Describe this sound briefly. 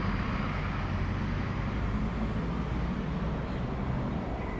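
Road traffic on a city street.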